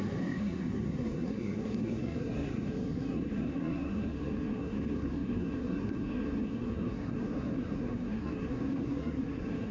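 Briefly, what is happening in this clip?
Airbus A320 jet engines heard from inside the cabin over the wing: a steady heavy rumble.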